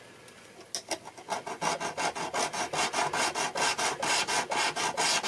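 A small file scraping back and forth across a low, wide guitar fret to recrown it after levelling, in quick even strokes of about four a second. The strokes stop briefly with a single click about half a second in, then carry on.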